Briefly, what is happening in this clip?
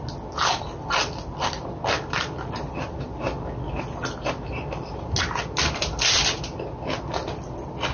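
Close-up eating sounds: rice chewed and mouth clicks and smacks as it is eaten by hand. Scattered sharp clicks and crinkles come from fingers gathering rice off a plastic sheet laid over aluminium foil.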